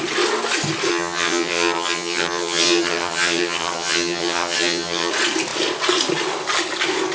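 A cow being milked by hand: streams of milk squirting into a container in a steady rhythm of about two squirts a second, over a steady hum.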